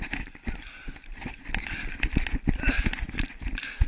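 A person running across grass pasture: quick, uneven footfall thuds with the jostling of a body-carried camera.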